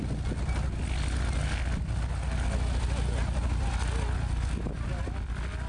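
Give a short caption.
Single-engine light propeller airplanes taxiing with their piston engines running steadily.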